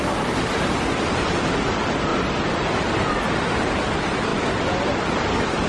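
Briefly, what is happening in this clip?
Steady rushing of running water, a loud even roar with no rhythm.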